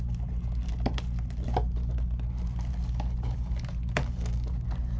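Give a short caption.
Trading card packaging being torn open and crinkled by hand: a run of irregular rips, crackles and sharp clicks, a few louder than the rest, over a steady low hum.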